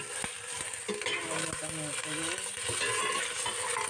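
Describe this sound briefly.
Pork hocks sizzling hard as they hit hot caramelized rock sugar and sauce in a metal pot, starting abruptly.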